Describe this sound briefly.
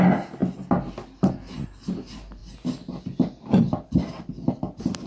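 Wooden rolling pin working laminated croissant dough on a wooden tabletop: uneven rolling rumbles and scrapes, broken by several sharp knocks of wood on wood.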